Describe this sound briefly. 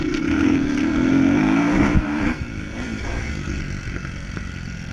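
Motocross bike engine revving hard and falling off again and again as the rider works the throttle and gears around a dirt track.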